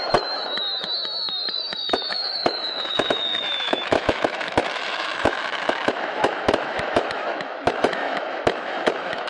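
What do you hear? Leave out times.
Fireworks display: a rapid, continuous run of bangs and crackles from bursting shells, with three rounds of overlapping whistles that fall in pitch.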